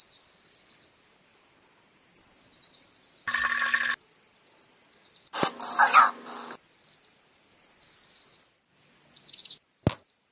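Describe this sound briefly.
Small birds chirping on and off.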